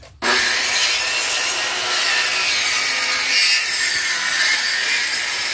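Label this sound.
electric planer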